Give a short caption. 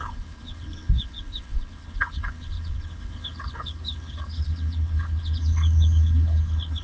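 Bantam chicks peeping in quick runs of short, high calls, with the Dutch bantam hen clucking now and then.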